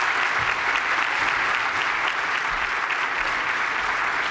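Audience applauding steadily, a dense crackle of many hands clapping, welcoming a speaker to the podium.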